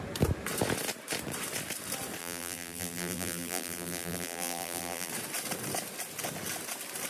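Stick (arc) welding on a truck drive shaft's splined shaft: the electrode's arc crackles and sizzles steadily, with a couple of loud sharp cracks about half a second in.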